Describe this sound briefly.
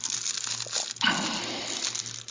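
Clear plastic shrink wrap on a pack of trading cards crinkling and tearing as fingers pick it open, an irregular run of crackles with a few sharper snaps.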